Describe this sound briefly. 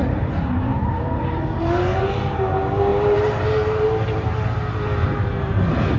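A drift car's engine revving hard, its pitch repeatedly rising and falling as the driver works the throttle through the slides. Its tyres squeal as they spin and smoke.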